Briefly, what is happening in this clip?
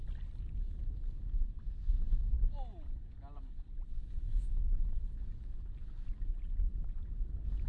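A goat stranded in floodwater, bleating.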